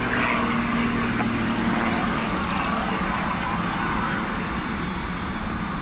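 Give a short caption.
Extra 330M aerobatic monoplane's piston engine and propeller droning through an aerobatic sequence.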